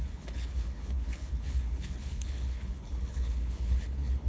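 Low steady hum of a car's idling engine heard inside the cabin, with faint scattered clicks and rustles as food is handled and eaten.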